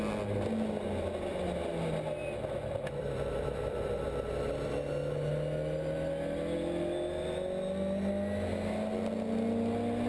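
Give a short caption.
Millington-engined Ford Escort race car's four-cylinder engine, heard from inside the cockpit, pulling hard through the gears.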